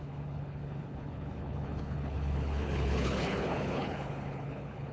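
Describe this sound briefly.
Heavy trucks climbing the mountain road pass close by an open truck-cab window.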